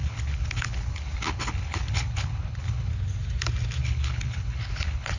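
Leafy green stems being picked and handled by hand: scattered small snaps and rustles at irregular intervals over a low steady rumble.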